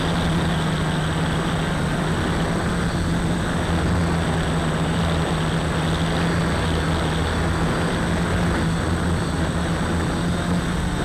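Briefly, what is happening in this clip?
Flying3D X8 quadcopter's motors and propellers buzzing steadily in flight, heard close up through the onboard camera's microphone. The pitch wavers slightly as the throttle changes.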